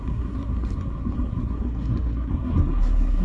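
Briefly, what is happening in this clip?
Car engine and road noise heard from inside the cabin while driving, a steady low drone.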